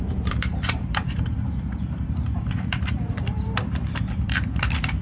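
Scissors cutting a thin plastic water bottle: irregular sharp snips and crackles of the plastic, over a steady low hum.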